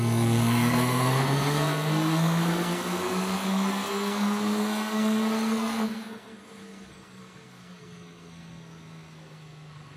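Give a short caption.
Diesel Dodge Ram pickup making a full-throttle pull on a chassis dyno. The engine note climbs steadily as it winds up against the rollers, producing about 1635 lb-ft of torque with black smoke.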